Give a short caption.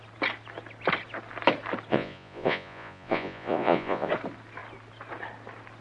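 Radio-drama footsteps.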